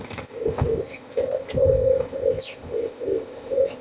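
A bird cooing: a run of about eight low, held coos, one longer in the middle, starting just under a second in. Faint high chirps from small birds and a few soft clicks sit behind it.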